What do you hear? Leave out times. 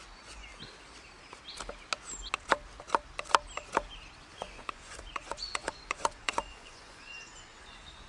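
Knife whittling a peeled wooden stake on a chopping block: a run of light, quick cutting clicks, with birds chirping.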